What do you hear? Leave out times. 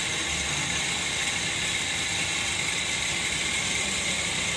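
Lathe running steadily while a single-point tool takes a facing cut across a large spinning metal disc: an even machining noise with a constant high-pitched ring.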